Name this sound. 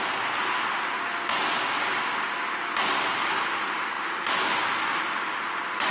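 forging hammer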